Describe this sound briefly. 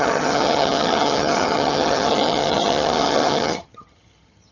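Handheld gas blowtorch burning steadily as it reheats hardened steel centres to temper them to a light straw colour.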